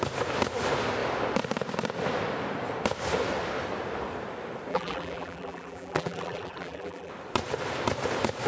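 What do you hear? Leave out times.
Aerial firework shells bursting in quick succession: many sharp bangs over a continuous echoing rumble.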